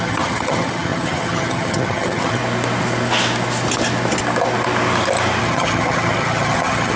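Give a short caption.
Flathead screwdriver clicking and scraping on the screw and plastic cover of an air compressor's pressure switch as the cover is unscrewed and taken off.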